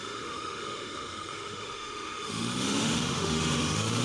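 Farm tractor's diesel engine running at low revs, then revving up and getting louder about two-thirds of the way in.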